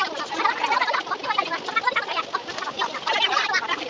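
Chatter of bus passengers' voices sped up fourfold, turned into rapid, high-pitched squeaky babble.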